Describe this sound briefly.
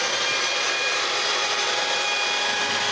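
Electric drill with a mixing paddle running at a steady speed with an even motor whine, churning a tub of clay plaster.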